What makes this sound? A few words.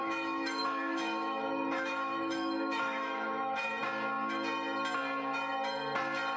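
church bell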